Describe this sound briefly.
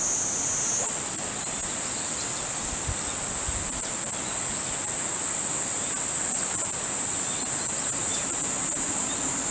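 Cicadas buzzing in a steady, high, unbroken drone.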